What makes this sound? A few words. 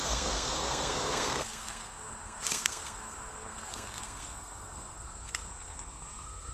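creek water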